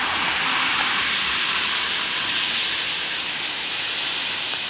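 Steady, even hiss of background noise with no distinct events, easing off slightly toward the end.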